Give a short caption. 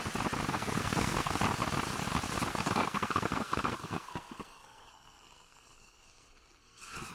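Jumping Jelly Beans ground fountain firework spraying sparks and jumping stars with a loud hissing crackle. It comes in four long phases that die down between them.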